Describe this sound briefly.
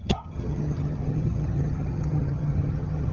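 Steady low road and engine rumble of a diesel pickup truck driving, heard from inside the cab.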